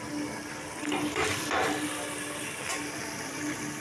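Meat-and-potato curry frying and sizzling in a pressure cooker pot as a metal spoon stirs it (bhunai, the frying-down stage). The spoon scrapes and knocks against the pot a few times about one to two seconds in, and more lightly later.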